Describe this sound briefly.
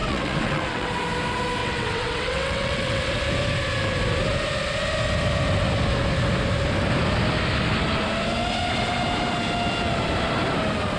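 FPV quadcopter's electric motors and propellers whining, the pitch gliding up and down with the throttle.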